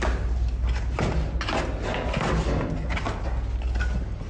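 Hoof knife paring the sole of a horse's hoof: short, sharp cutting strokes, about six of them, irregularly spaced.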